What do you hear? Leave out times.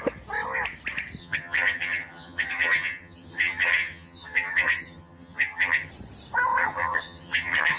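Several caged quails calling over and over. Groups of short, sharp repeated notes follow one another with brief gaps, and the birds overlap.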